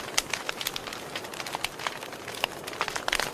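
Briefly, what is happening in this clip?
Wood fire crackling in an open fireplace: irregular sharp snaps and pops over a soft, steady hiss.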